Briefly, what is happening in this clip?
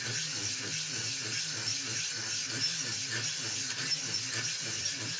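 Electric drill spinning a spring-loaded stone cylinder hone in the oiled bore of a Kawasaki ZX7R inline-four cylinder block. The stones scrape the glazed wall to cut a cross-hatch as the hone is drawn in and out, with a wavering drone from the drill.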